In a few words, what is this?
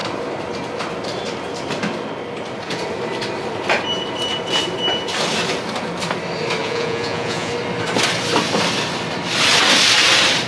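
baking trays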